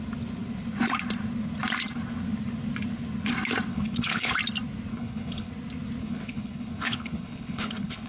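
Freshly caught bass flopping in a bucket with a little water: about six short wet slaps and splashes, spaced irregularly, over a low steady hum.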